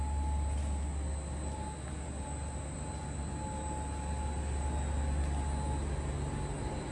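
A steady low rumble of a vehicle running, with faint higher tones that come and go.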